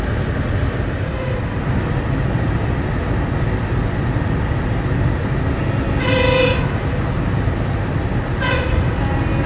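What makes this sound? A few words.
train horn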